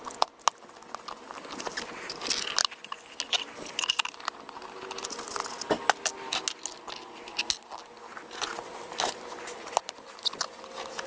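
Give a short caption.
Handling noise of rubber lids and metal cover plates being fitted onto rubber rock-tumbler barrels: a scatter of irregular clicks, taps and rubbing.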